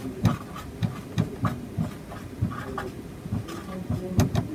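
Dry-erase marker writing on a whiteboard: faint, short, irregular strokes of the marker tip as words are written out.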